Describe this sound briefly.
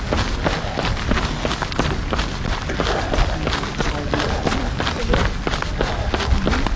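A runner's footsteps on an asphalt promenade: a steady, quick, even rhythm of footfalls.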